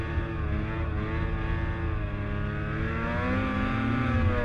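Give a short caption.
Ski-Doo snowmobile engine under way.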